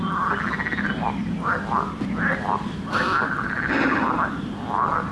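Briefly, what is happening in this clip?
Frogs croaking in a chorus.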